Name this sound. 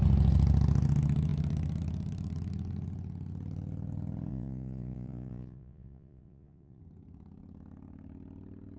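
motorcycle engine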